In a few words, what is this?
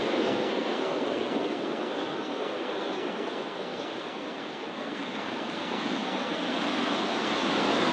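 ambient noise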